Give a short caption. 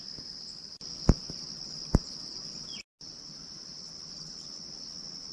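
Steady, faint, high-pitched trilling of crickets.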